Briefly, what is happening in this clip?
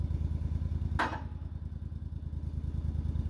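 Portable sawmill's engine running steadily.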